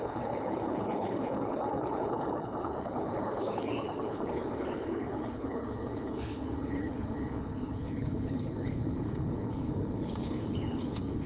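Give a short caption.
Helicopter droning steadily overhead, a continuous rotor-and-engine noise.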